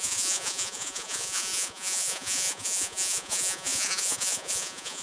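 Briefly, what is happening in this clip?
Plastic plumbing fitting being rubbed back and forth on a maroon abrasive scuff pad, a dry scratchy scrubbing. It roughens the plastic before gluing.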